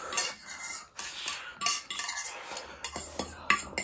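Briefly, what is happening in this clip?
Eating utensils clinking and scraping against a bowl of ramen noodles in many short, irregular knocks.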